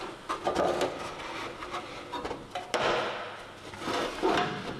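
Workshop handling noises: a series of short knocks and clicks as metal parts are moved and set down. The sharpest click comes about three seconds in.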